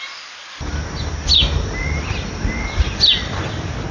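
Outdoor ambience with a bird calling: two short, falling chirps about two seconds apart, with fainter brief notes between them, over a low steady rumble that sets in about a second in.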